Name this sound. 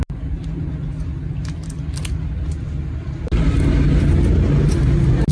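food packaging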